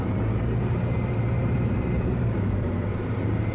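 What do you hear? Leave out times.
2004 Orion VII CNG transit bus running, with its Detroit Diesel Series 50G natural-gas engine and ZF Ecomat automatic transmission: a steady low rumble under a drivetrain whine.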